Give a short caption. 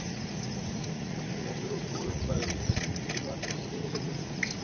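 A vehicle engine idling with a steady low hum.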